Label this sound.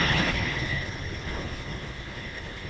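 motorcycle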